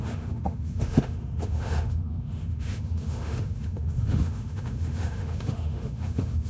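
Soft rustling and handling of fabric dust bags as sandals are taken out of them, with a single small click about a second in, over a low steady hum.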